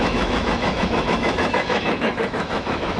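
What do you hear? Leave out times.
A BNSF train's cars rolling past, with a steady rumble and a rhythmic clickety-clack of wheels over the rail joints.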